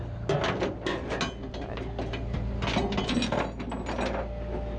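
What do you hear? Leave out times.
Tow chains and hooks clanking and rattling against metal as they are hooked under a burned-out car, over the steady hum of a tow truck's engine running.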